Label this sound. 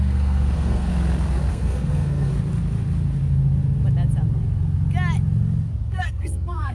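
humming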